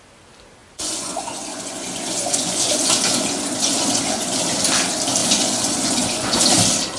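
Kitchen tap running into a plastic basin in the sink, water splashing over hands washing under it. It starts suddenly about half a second in and cuts off near the end.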